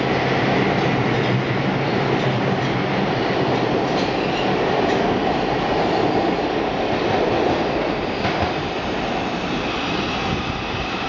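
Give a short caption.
Bombardier R142 subway train accelerating out of the station.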